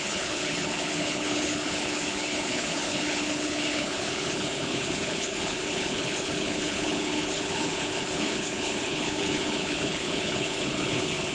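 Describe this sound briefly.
Ruinuo CNC router machining a wooden panel: a steady spindle whine over cutting and dust-extraction noise.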